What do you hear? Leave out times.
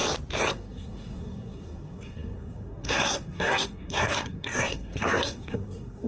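Short crunching noises.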